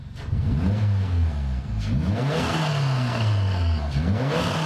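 Subaru WRX's FA24 turbocharged flat-four, fitted with a Perrin turbo inlet hose, blipped three times from idle. The engine pitch rises and then falls back toward idle each time, and the intake and turbo are loud at the top of each rev.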